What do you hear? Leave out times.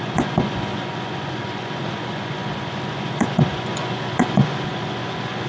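Computer mouse clicking: four quick pairs of clicks, each a button press and release.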